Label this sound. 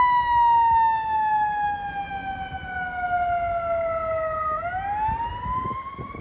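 siren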